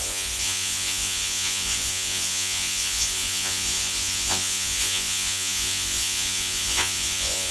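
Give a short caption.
Pieces of bok choy sizzling in hot oil in a nonstick frying pan.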